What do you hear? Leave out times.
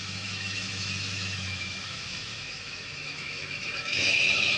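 Car engine running with a low steady hum.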